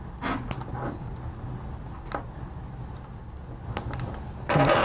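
Small plastic wire connectors being handled and plugged together, giving several soft clicks, with a longer, louder rustle of handling near the end, over a steady low hum.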